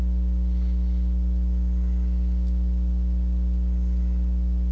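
Steady low electrical mains hum with a stack of overtones and a faint hiss, picked up on the recording.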